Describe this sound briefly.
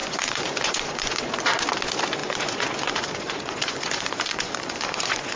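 Firewood burning in a glass-fronted camping wood stove, crackling with irregular sharp pops.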